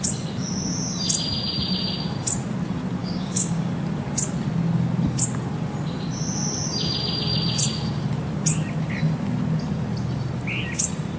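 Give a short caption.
Birds chirping.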